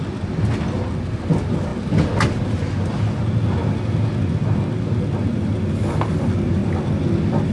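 Steady low rumble of a passenger train carriage heard from inside, with scattered clicks and one sharper knock about two seconds in.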